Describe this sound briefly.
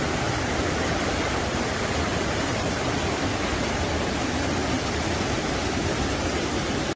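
Waterfall rushing into a rock pool.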